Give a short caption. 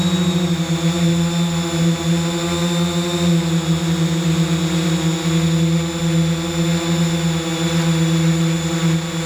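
3DR X8 multirotor's eight electric motors and propellers humming steadily, recorded from the camera on board the drone.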